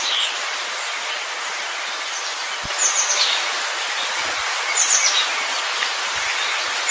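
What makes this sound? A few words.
sparrow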